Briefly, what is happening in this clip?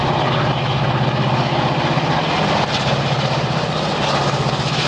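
Diesel locomotive engine running under load as a train passes close by.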